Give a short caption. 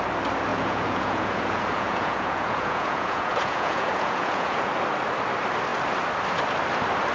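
Steady outdoor waterfront ambience, an even rushing noise with no single clear source.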